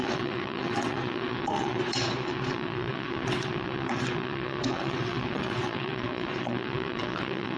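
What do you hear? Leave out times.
Metal spoon stirring and scraping thick chili-garlic sauce in a stainless steel bowl, with irregular clinks of spoon against bowl over a steady low hum.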